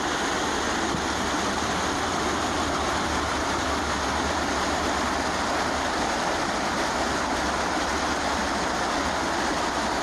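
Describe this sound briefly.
Small creek rushing and splashing over rocks in a steady cascade of white water.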